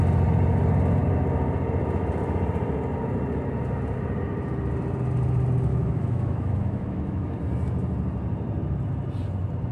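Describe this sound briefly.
Tokyu city bus heard from inside the passenger cabin.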